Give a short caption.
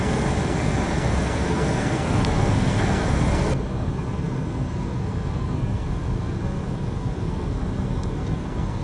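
Steady hum and air rush inside a parked Boeing 747's cabin, heard at the window.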